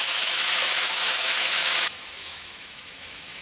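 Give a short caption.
Chicken pieces and red onion sizzling in a hot wok as they are stirred with a spatula: a loud, even hiss.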